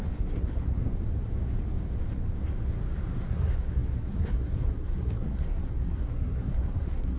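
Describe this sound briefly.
Mercedes Actros truck cruising at steady motorway speed, heard from inside the cab: an even, steady low drone of engine and tyre noise.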